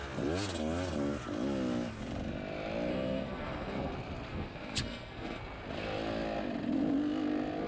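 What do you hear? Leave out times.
Dirt bike engine revved up and down over and over in short bursts of throttle as the bike is worked slowly through tight, brushy trail. Scattered knocks and clatter come in over the engine.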